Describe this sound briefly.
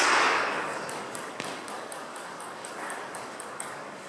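Table tennis ball clicks in a sports hall.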